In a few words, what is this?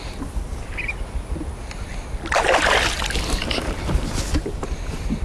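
fish splash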